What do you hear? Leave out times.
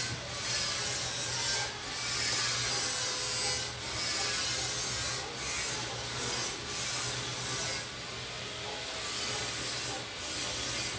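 FM radio static hiss from a car audio amplifier's built-in FM tuner playing through its speaker.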